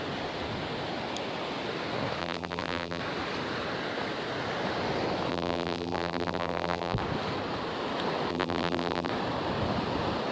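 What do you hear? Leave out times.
Ocean surf breaking and washing up a sandy beach, with wind buffeting the microphone.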